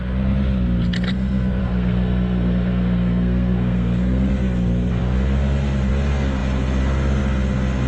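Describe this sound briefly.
Yamaha Bravo 250cc long-track snowmobile's two-stroke engine running steadily while riding through deep snow, its pitch wavering only slightly.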